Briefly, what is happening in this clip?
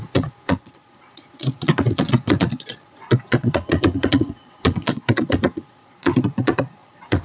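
Typing on a computer keyboard.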